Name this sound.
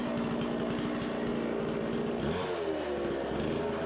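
chainsaw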